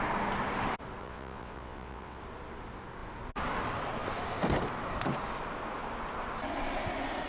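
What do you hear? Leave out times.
Car sounds in cut-together clips.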